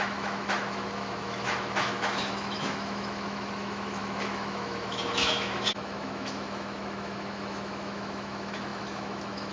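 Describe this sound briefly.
Truck-mounted mobile crane's diesel engine running steadily, with sharp knocks from the steel ride parts being worked on.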